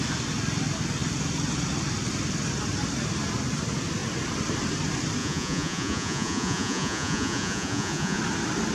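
Steady outdoor background noise, a low rumble with a hiss over it, unchanging throughout and with no distinct calls or knocks.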